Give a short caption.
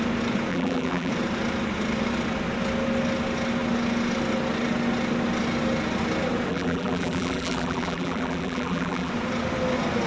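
Heavy-haul diesel engine running steadily, a constant hum and rumble.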